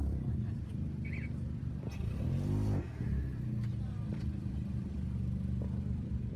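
An engine running nearby with a steady low rumble, revving up once between about one and a half and two and a half seconds in.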